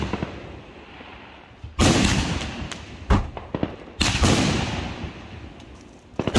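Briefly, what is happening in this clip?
A consumer firework cake firing aerial shells.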